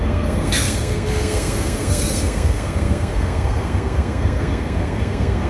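Indian Railways passenger coaches rolling slowly past the platform with a steady low rumble, as the train pulls in. Two short hisses of air sound over it, about half a second in and again about a second and a half later, typical of the coaches' air brakes.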